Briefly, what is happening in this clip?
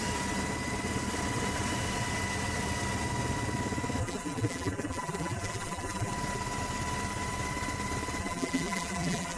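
Aircraft noise.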